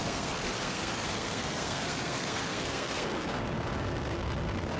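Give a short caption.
Loud, steady wind buffeting on the microphone while travelling at speed along a road, mixed with vehicle and road noise.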